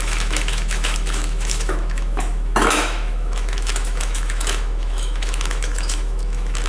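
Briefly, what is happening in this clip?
Small metal brake parts clinking and rattling as they are handled: brake pads being worked into a caliper and brass brake-line fittings in a plastic bag.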